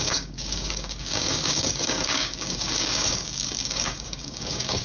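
Plastic beads and metal chains of tangled costume jewelry clicking and rattling against each other as a bead necklace is worked loose by hand, with irregular light clicks and rustles.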